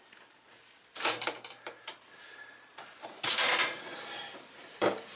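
Plastic wire connector and wiring handled by hand at a refrigerator's defrost bimetal: a few bursts of clicking, rattling and rustling, the loudest about three and a half seconds in, with two sharp clicks near the end.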